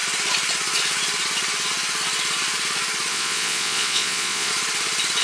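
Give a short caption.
Weima WM 900 7 hp tiller running steadily under load as its rotary tines churn hard, compacted soil, with a few sharp knocks as the tines strike hard ground.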